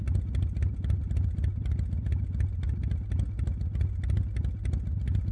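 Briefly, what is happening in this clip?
A motorcycle engine running loudly and steadily, with a rapid, uneven pulsing beat.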